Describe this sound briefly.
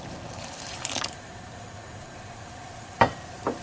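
Wooden chopsticks clicking and knocking against the pot as thin wheat noodles are stirred and lifted in boiling water, a scatter of sharp irregular clicks over a steady hiss of the water on the boil.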